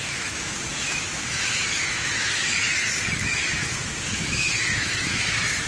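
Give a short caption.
A flock of feral parrots squawking loudly and continuously from the street trees, many harsh, screechy calls overlapping one after another.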